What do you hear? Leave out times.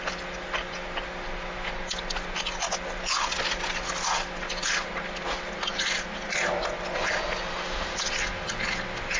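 Close-miked chewing of a bite of chicken burger patty: irregular small wet clicks and smacks of the mouth throughout, over a steady low hum.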